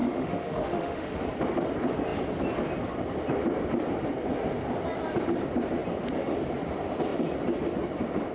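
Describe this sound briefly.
Electric commuter train heard from inside the passenger car, running with a loud rumble and clatter.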